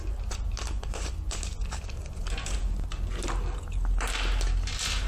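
Plastic rustling and crinkling with small scattered clicks as plastic toy fishing rods and clear plastic are handled, a little louder about four seconds in.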